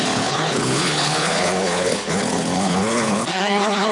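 Small youth motocross bikes running hard on a track, several engines overlapping. From about three and a half seconds one bike is close and loud, its engine pitch climbing and dropping as it revs.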